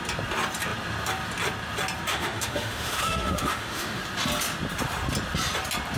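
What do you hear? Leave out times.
Irregular metallic clicks and clinks of a spanner turning and knocking on nuts and bolts of a steel frame, over a steady mechanical hum.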